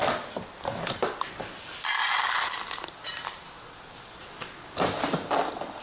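Dry kibble poured from a plastic bag into a steel bowl, rattling for about a second, two seconds in, with shorter rattles and crinkling of the bag's plastic later on.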